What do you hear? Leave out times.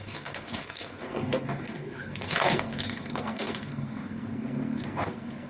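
Hand sanding and rubbing on the willow blade of a cricket bat.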